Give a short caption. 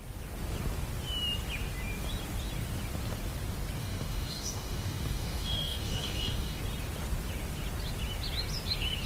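Outdoor ambience of small birds chirping and trilling over a steady low rumble.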